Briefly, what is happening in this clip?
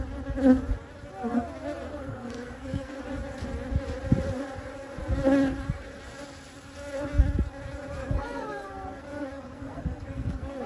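Many honey bees buzzing in a steady hum, with single bees' buzz rising and falling in pitch as they fly close by. Occasional low thumps break in.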